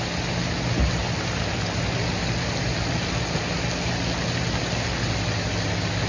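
Steady outdoor background hiss with a low, even hum underneath and a faint thump about half a second in.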